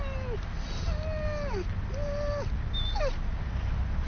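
Yellow Labrador retriever whining in four drawn-out cries, each held and then sliding down in pitch, the last one short. This is the crying he does when uncomfortable or somewhere new after his surgery, which makes it hard to tell whether he is in pain. A steady low rumble runs underneath.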